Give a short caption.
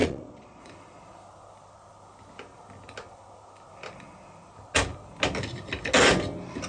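Clicks and knocks of washing machine controls being set: push buttons pressed in and programme dials turned, in scattered clusters with short quiet gaps between them.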